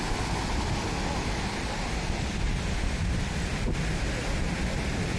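Surf breaking on a sandy beach as a steady rushing hiss, with wind buffeting the microphone in a low rumble.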